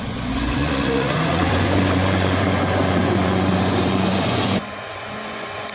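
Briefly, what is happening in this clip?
Caterpillar D6R XL bulldozer's diesel engine working under load.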